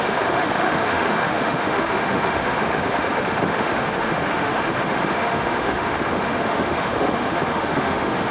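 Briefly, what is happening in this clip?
Helicopter engine and rotor noise heard from on board: a steady rushing drone with a few fixed whining tones.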